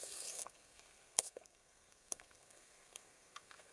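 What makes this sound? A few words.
ladle stirring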